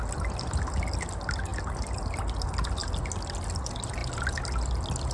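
Small solar-powered three-tier fountain trickling and splashing into a birdbath basin, a steady patter of falling drops, with a low rumble underneath.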